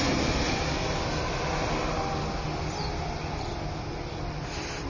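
Airbus A320 airliner passing low overhead with its landing gear down on approach to land. Its jet engine noise is a broad rumble that fades steadily as it moves away.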